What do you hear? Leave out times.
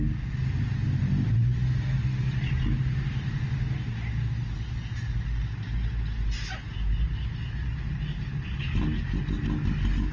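Hino Ranger six-wheel dump truck's diesel engine running steadily.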